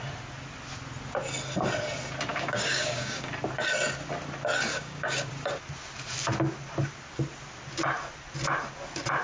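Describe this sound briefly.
Kitchen knife chopping on a wooden cutting board.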